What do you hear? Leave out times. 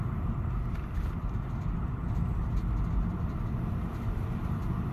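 A car driving steadily, heard from inside the cabin: an even, low rumble of engine and road noise.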